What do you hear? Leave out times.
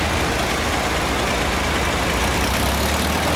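A large vehicle engine idling steadily, a low hum under a broad rumble.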